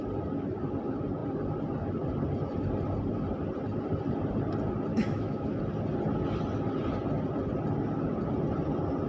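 Car driving along an open road: steady engine and tyre noise, with one short sharp click about five seconds in.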